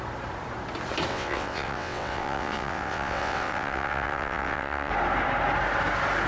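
A few short clicks about a second in as the electrolysis leads are handled, over a steady rushing background noise that slowly grows louder.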